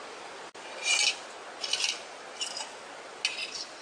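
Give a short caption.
Wood fire burning in a Bushbox XL stainless steel folding stove.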